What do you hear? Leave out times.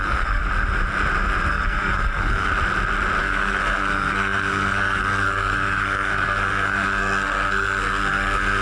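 Helicopter engine and rotors heard from inside the open cabin: a loud, steady rushing drone.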